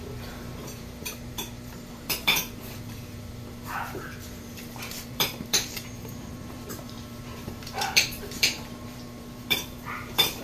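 Puppies play-wrestling on a tiled floor: scattered light clicks and taps of claws and paws on the tiles, a second or more apart, over a faint steady hum.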